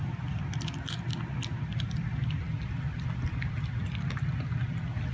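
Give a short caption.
Miniature Pinscher biting and chewing a hard treat: scattered sharp crunches.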